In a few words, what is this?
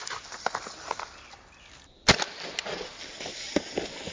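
BB pistol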